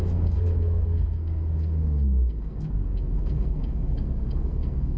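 Car engine heard from inside the cabin, running steadily under throttle, then about two and a half seconds in the throttle is lifted and the engine note drops as the car slows. A faint, fast regular ticking runs underneath.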